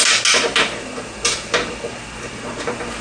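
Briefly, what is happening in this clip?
Steel side panel of a desktop PC tower being slid back into place and fastened shut: a run of irregular metallic clicks, scrapes and knocks.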